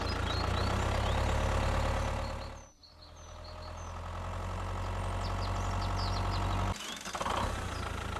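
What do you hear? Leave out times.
Tractor engine running steadily at idle, with a low even chugging.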